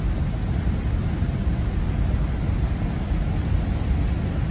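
Steady rushing noise with a heavy low rumble and no distinct events.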